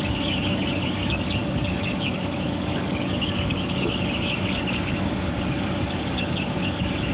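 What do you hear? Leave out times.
Shoreline ambience: many small birds chirping and twittering in the distance, over a steady low rumble with a faint hum.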